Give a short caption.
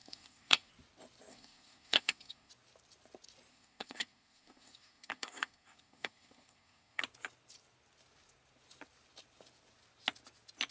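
Bricks clacking and knocking against one another as they are stacked by hand, a long run of irregular sharp clinks.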